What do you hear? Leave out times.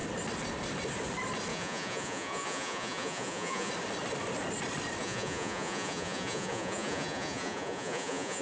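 Freight cars (covered hoppers, tank cars and autoracks) rolling past at speed: a steady noise of steel wheels running on the rails, with faint high squeals here and there.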